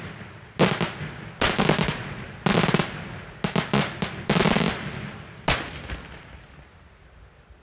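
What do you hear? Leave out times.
Daytime aerial fireworks.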